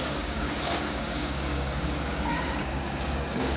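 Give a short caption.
A JCB tracked excavator's diesel engine running steadily as it demolishes a concrete building frame, with irregular clanks, scrapes and crashes as its bucket breaks up and pulls down concrete slabs and columns.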